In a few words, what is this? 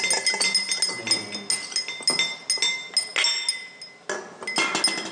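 tableware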